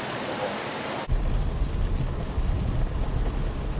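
Heavy rain hissing down on a street, then about a second in an abrupt cut to a louder, uneven low rumble heard from inside a car in the rain.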